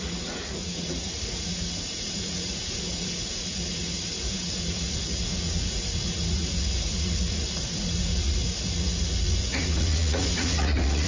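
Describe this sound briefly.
Compressed gas hissing steadily through the hydrogen delivery setup of a 1965 Onan generator.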